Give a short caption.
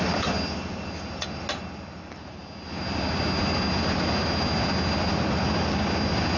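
Steady jet-turbine whine and low hum of aircraft running on the apron.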